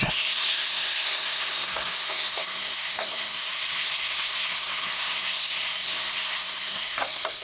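Seasoned carne de sol (sun-dried beef rump) going into hot margarine in a frying pan: a loud frying sizzle starts suddenly just after the start and holds, with a few light clicks against the pan, then cuts off near the end.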